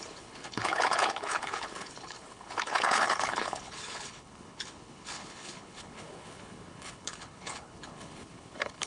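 Oyster shells clattering against metal as they are tipped out of a pot into a metal tray, in two rattling pours of about a second each. After that come a few light clicks and clinks, the sharpest near the end, as a wire grill grate is set over the campfire.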